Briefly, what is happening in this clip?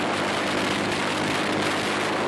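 Kawasaki ATV engine running steadily while the quad is ridden along a gravel road.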